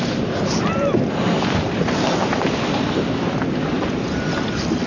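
Steady wind noise on the microphone over water washing against a small boat's hull, with a faint short chirp about half a second in.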